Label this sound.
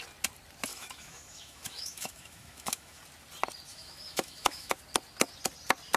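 knife chopping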